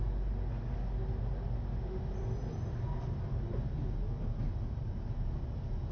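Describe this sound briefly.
Interior of a Singapore MRT train carriage: a steady low rumble and hum as the train rolls slowly into the platform.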